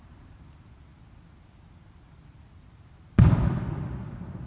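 An aerial firework shell bursting overhead: one sharp, loud boom about three and a half seconds in, followed by a low rumble that fades away.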